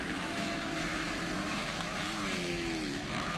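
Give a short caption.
Several motocross dirt bike engines racing together in a steady drone, revs rising and falling.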